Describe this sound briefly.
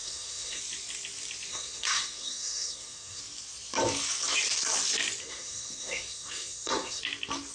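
Wheat rava pouring into a pressure cooker onto sizzling sautéed vegetables and being stirred in with a spatula, the grains hissing over a faint sizzle. A few sharp knocks of the spatula against the metal pot stand out.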